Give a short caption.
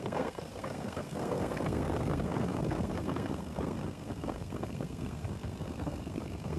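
Steady low rumble of a ride on a motorbike: wind buffeting the microphone, mixed with road and engine noise.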